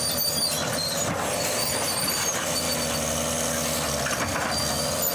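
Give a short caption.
Caterpillar D6 crawler bulldozer working: its diesel engine labours under load.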